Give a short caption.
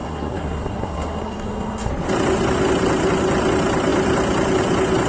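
Semi-truck tractor's diesel engine idling steadily as the truck creeps backward under a trailer to hook up. The sound changes level abruptly several times, as if cut between takes.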